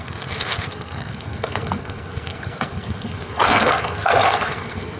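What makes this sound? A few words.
fish splashing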